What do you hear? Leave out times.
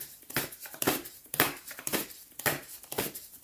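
Deck of tarot cards being shuffled by hand.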